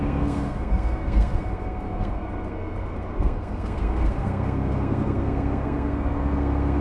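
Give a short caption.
Leyland National Mk1 bus's Leyland 0.510 8.2-litre fixed-head turbodiesel driving along, heard from inside the bus, its revs climbing and dropping several times. A high whine rises and falls with the revs.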